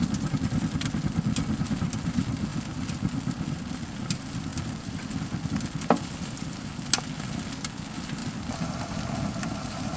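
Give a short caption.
Wood fire burning in a small glass-windowed tent stove: a steady low rumble of the burn with a few sharp crackles.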